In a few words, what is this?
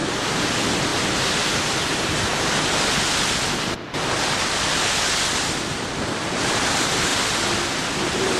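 wind noise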